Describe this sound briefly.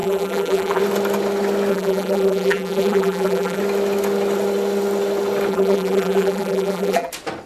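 Bench drill press motor running with a steady hum while drilling holes through the sanding block's clamp and into a plastic tube.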